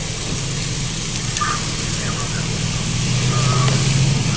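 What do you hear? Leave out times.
Brush fire burning through leaf litter and underbrush: a steady hiss with some crackle.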